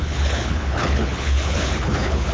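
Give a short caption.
Wind buffeting the microphone over the rush of water past a small open fishing boat under way while trolling, with a steady low rumble underneath.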